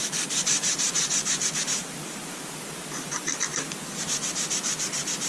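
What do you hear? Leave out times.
An alcohol wipe rubbed back and forth along a boxwood and brass folding rule: a steady scrubbing hiss with a couple of short pauses. A few sharp clicks stand out.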